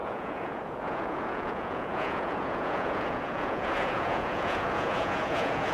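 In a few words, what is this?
jet engine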